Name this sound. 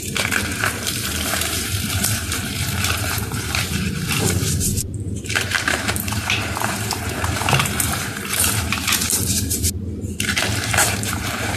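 fizzing powder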